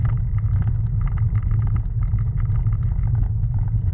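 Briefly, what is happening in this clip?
Continuous rumble and rattle of a bicycle's tyres rolling slowly over granite cobblestones, the camera mount shaking with many small knocks.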